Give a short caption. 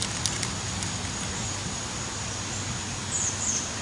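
Outdoor yard ambience.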